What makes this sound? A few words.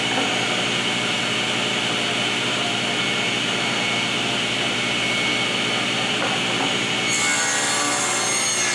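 table saw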